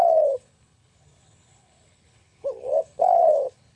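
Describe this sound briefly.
Spotted dove cooing.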